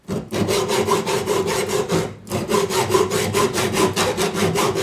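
Hacksaw cutting through the steel can of a Crosland oil filter clamped in a vise, in fast, even back-and-forth strokes with a brief break about two and a half seconds in. The blade goes through easily, which the cutter puts down to a slightly cheaper, thinner tin.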